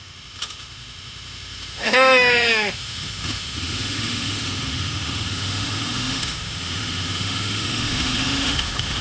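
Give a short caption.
Yamaha Ténéré 700's parallel-twin engine running as the motorcycle rides along a gravel track, with wind and tyre noise.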